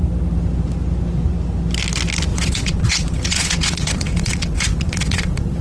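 Plastic 3x3 speedcube turned fast through a PLL algorithm (the Nb perm), the layers clicking and rasping as they turn. The burst of turns starts about two seconds in and stops shortly before the end.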